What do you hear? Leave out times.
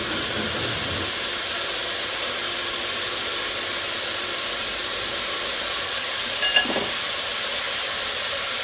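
Mushrooms frying over a very high flame: a steady sizzling hiss, cooked hot and fast so they don't release their water.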